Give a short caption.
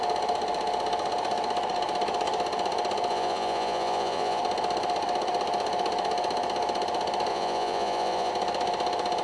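A steady, unchanging mechanical whirring hum with a strong mid-pitched tone over an even noise.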